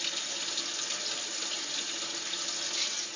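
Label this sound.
water tap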